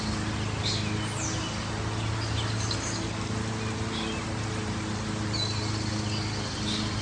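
Honeybees humming around an open hive, a steady low drone that swells and fades, with short bird chirps now and then.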